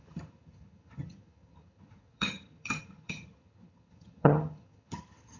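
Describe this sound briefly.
Spoon and chopsticks knocking and clinking against a soup bowl while noodles are eaten.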